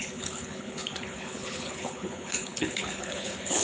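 Close-up wet chewing and lip-smacking of someone eating a mouthful of rice and curry, with scattered small clicks. A brief, louder noise comes near the end.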